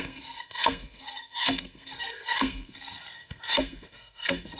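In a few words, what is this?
bark spud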